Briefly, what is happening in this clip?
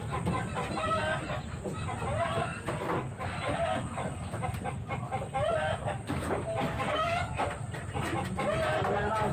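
Chickens clucking in short, repeated calls all the way through, with a rooster crowing among them, over a faint steady high-pitched tone.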